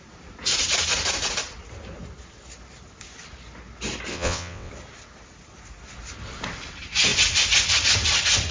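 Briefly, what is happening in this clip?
Oil paint being scrubbed onto a stretched canvas with a brush: a scratchy rubbing in four bursts of quick back-and-forth strokes.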